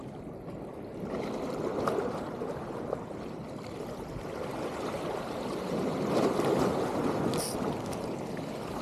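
Rough sea washing against breakwater rocks, surging twice, with a few short sharp clicks near the end.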